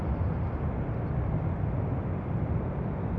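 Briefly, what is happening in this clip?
Boeing 747-200F freighter's four jet engines at takeoff thrust as it climbs out after lift-off: a steady, deep jet noise.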